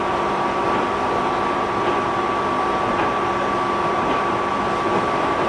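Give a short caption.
Steady running sound inside a JR 205 series 600 electric train: an even noise with several constant humming tones that hold their pitch throughout.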